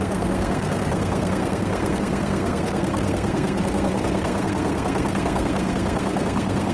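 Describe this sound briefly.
Computerized embroidery machine stitching at speed: a fast, even mechanical clatter of the needle heads.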